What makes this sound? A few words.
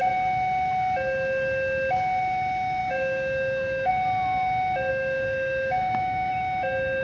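level crossing alarm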